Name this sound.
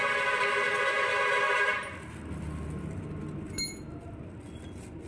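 horn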